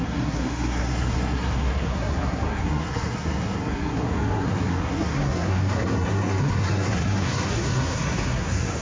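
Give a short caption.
City road traffic.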